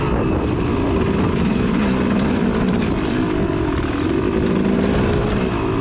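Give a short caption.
Dirt bike engine running under load on a rough trail, its pitch rising and falling as the throttle is opened and closed.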